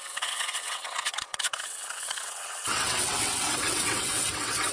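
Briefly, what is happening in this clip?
Flat stone rubbed back and forth across the aluminium face of a VW 01M/01P valve body, a steady rasping scrape as the high spots are dressed flat. A stretch of hissing spray follows.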